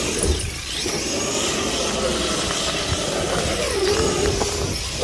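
Traxxas X-Maxx RC monster truck's brushless electric motor running as the truck drives through snow, its tyres throwing up spray, over a constant low rumble.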